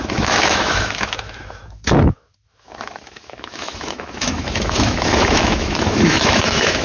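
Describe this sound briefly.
Plastic vapor-barrier sheeting crinkling and rustling as someone crawls over it, with scuffing and small knocks.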